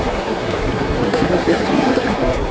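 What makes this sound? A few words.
ocean waves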